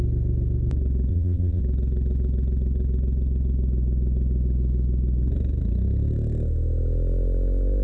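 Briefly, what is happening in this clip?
Exhaust of the 2024 Maserati GranTurismo Modena's twin-turbo 3.0-litre Nettuno V6, heard at the tailpipes: a steady drone.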